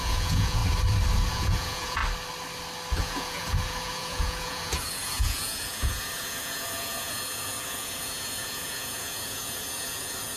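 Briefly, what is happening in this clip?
Screen-printing work sounds.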